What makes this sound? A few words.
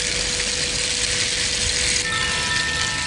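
chimes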